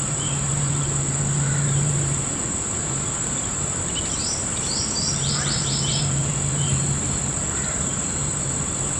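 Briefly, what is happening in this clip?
Birds chirping in a tree: scattered short high calls with a few quick runs of notes, over a steady high-pitched insect drone and a low hum that comes and goes.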